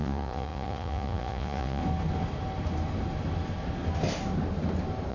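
Electric tram running along the track, heard from inside the car: a steady low rumble with a steady whine that stops about four seconds in, where a short hiss sounds.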